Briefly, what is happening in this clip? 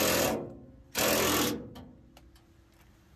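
Milwaukee cordless impact driver with a 10 mm socket, run in about a dozen bursts on the van's body-to-frame ground bolt, rattling as it hammers.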